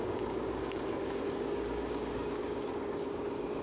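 Radio-controlled Scania SLT 8x8 model truck driving slowly over gravel while towing a multi-axle lowboy trailer loaded with a model excavator. Its drive makes a steady, even engine-like drone.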